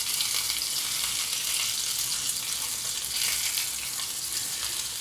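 Semolina-coated sardines sizzling steadily in shallow oil in a nonstick frying pan while they are turned over with a fork, with one light click near the end.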